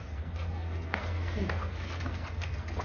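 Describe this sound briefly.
A young pit bull panting close to the microphone, over a steady low rumble.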